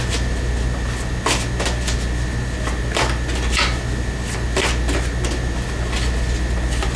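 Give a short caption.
A tarot deck being shuffled and handled by hand to draw a card: irregular soft snaps and flicks of the cards, some in quick clusters.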